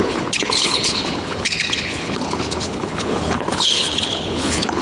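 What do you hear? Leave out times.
Tennis play on an indoor hard court: sharp racket strikes and ball bounces with high shoe squeaks.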